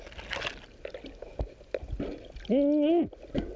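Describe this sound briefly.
Underwater water noise heard through a camera housing as a diver swims.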